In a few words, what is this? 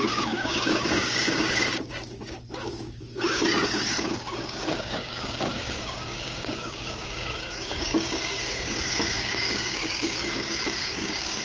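RC car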